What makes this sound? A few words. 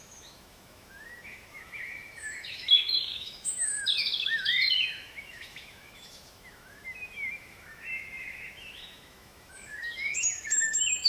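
bird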